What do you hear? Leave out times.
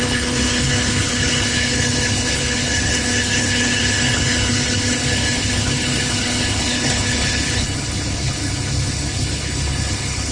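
A small electric motor running steadily with a high hiss.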